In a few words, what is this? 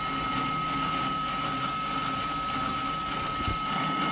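metal lathe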